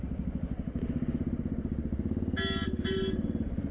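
Yamaha R15's single-cylinder engine running at low speed with a steady pulsing beat, its note rising a little in the first half second. A vehicle horn beeps twice, briefly, near the end.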